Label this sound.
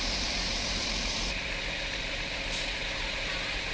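fire engine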